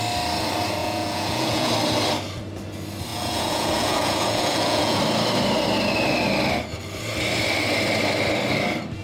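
Skew chisel cutting a spinning wooden spindle on a wood lathe: three passes of scraping cut, broken by short pauses about two and a half and six and a half seconds in as the tool comes off the wood. A high whistling tone falls in pitch during the second pass and holds steady through the third.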